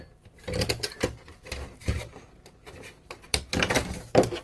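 The housing of a circuit card being handled and pried apart by hand: several irregular groups of clicks, knocks and scrapes of the cover against the card and the bench.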